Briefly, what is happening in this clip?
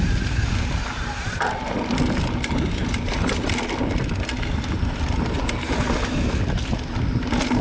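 Mountain bike rolling along a dirt singletrack: wind buffeting the microphone and tyres running over the dirt, with the bike's frame and parts clattering and clicking sharply over bumps.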